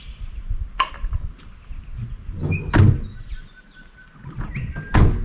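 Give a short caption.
A vehicle door and firewood being handled: a series of separate sharp knocks and thuds.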